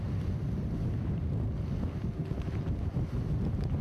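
Strong wind buffeting the microphone on a small open motorboat running through rough, choppy sea, with a steady low rumble and the rush of water around the hull.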